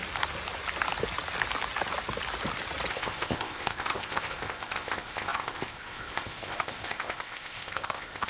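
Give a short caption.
Footsteps through fallen leaves on a forest path: an irregular patter of many small crackling clicks.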